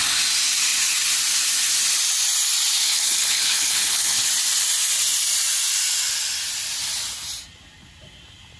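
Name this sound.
steam locomotive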